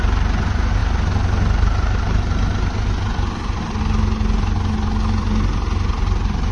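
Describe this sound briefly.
Hindustan 80 tractor's diesel engine running steadily as it pulls a trailer.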